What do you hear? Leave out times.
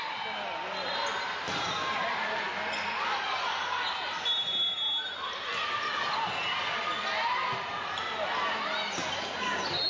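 Volleyball rally in a gym hall: the ball struck a few times in passes, sets and hits, over steady chatter and calls from spectators and players.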